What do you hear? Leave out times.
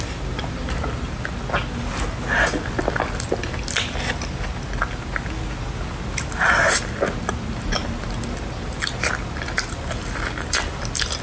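Durian flesh being eaten close to a clip-on microphone: soft wet chewing and lip smacks, in short scattered clicks and bursts.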